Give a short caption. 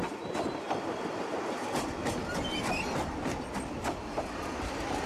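Narrow-gauge passenger coaches rolling past close by, a steady rumble with wheels clicking over the rail joints and a few brief high wheel squeals now and then.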